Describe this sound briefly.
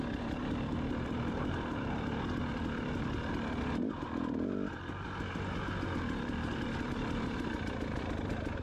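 Dirt bike engine ridden along a trail, revving up and down as the throttle is opened and closed.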